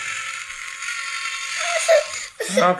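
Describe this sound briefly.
A battery-powered toy drill whirring steadily.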